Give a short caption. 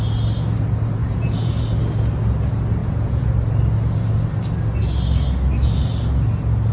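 Steady low hum of outdoor background noise.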